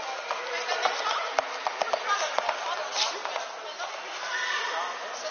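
Hooves of a Rocky Mountain Horse striking a carpeted floor at a tölt, a quick run of short knocks, mostly in the first half, over people's voices chattering in a large hall.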